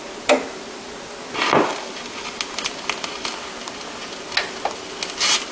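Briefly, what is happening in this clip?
Onkyo PL-25F linear-tracking turntable being operated at its front-panel buttons: a few sharp clicks and light ticks.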